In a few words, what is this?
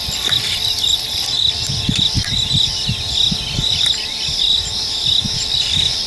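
insect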